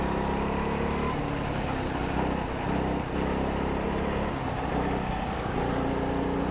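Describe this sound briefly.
Go-kart engine running under power, heard from the driver's seat.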